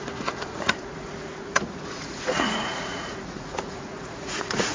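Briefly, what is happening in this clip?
Clicks and rustling from hands working at a scooter's ignition and controls while its dashboard powers up.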